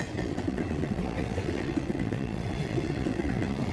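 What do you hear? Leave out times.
Freight train of empty intermodal well cars rolling past at speed: a steady rumble of steel wheels on the rails, with clickety-clack.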